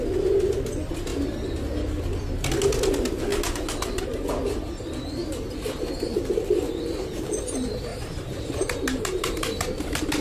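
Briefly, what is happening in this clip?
Domestic pigeons cooing, low rolling coos repeating and overlapping throughout.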